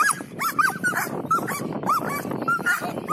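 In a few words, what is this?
dog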